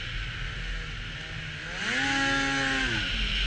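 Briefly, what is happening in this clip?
Polaris SKS 700 snowmobile's two-stroke twin engine revving up and down again and again under the throttle, the pitch rising and falling many times.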